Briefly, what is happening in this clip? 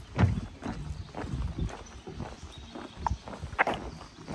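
Footsteps walking along a floating marina dock, an uneven string of knocks and taps.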